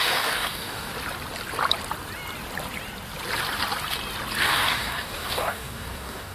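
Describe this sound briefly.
Small waves washing onto a sandy beach, faded in from silence, with a few soft swells of surf hiss as they break and run up the sand.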